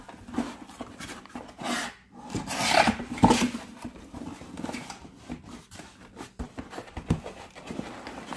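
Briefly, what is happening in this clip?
Laptop box packaging being opened and handled.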